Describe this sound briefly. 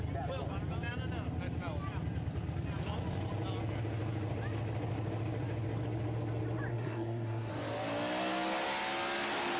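Boosted drag-race Mustang engine held at steady revs.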